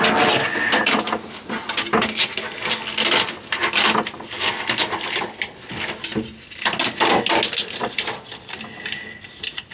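Hands handling wires and plastic wire loom in a car's engine bay: irregular small clicks, taps and rustling, with a busier flurry past the middle that thins out near the end.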